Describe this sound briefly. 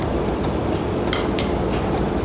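A metal spoon clinking lightly against a ceramic serving dish a few times while chopped coriander is sprinkled over rice, over a steady faint background hiss.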